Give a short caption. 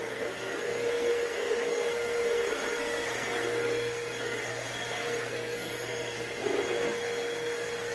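Hoover Total Home Pet upright vacuum running steadily over carpet, with a constant motor whine over the suction noise. Cat litter is being picked up, with a few scattered clicks.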